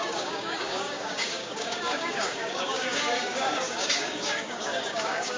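Chatter of a market crowd: many voices talking over one another at a steady level, with no single voice clear.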